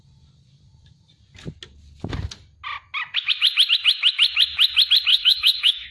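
Olive-winged bulbul giving a fast chattering run of about twenty rising notes, some seven a second, lasting about three seconds. A couple of short knocks come just before it.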